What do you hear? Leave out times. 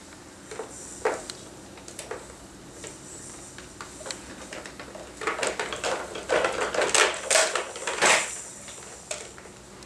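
Plastic toys and frame of a Bright Starts Activity Jumper clacking and rattling as a baby plays and bounces in it.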